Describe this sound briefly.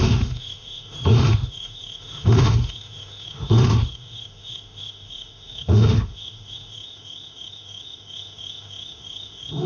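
Male lion's roaring bout.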